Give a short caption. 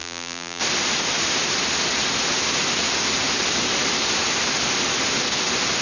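Heavy rain falling, a loud steady hiss.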